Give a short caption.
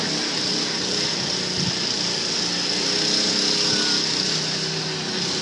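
Steady drone of a running engine or machine, with a constant high hiss above it.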